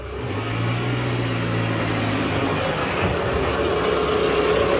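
Road traffic: cars running past as a steady wash of engine and tyre noise, with a low engine hum through the first few seconds.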